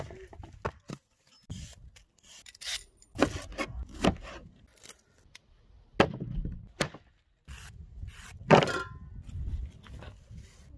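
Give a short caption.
Bench grinder sharpening a broad steel blade.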